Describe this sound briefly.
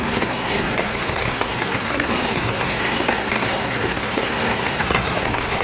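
Steady rain falling, an even hiss made of many small drop hits.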